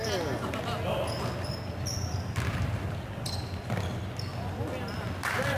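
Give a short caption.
Basketball bouncing on a hardwood gym court during play, with players' and spectators' voices in the hall.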